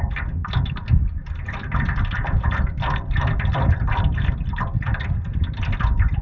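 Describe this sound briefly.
Small waves slapping and splashing against a canoe's hull in quick, irregular splashes, over a heavy low rumble of wind on the microphone.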